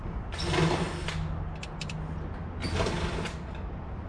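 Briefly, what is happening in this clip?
Hand tools working on metal fittings in an aircraft's nose-gear well: three bursts of scraping and clicking.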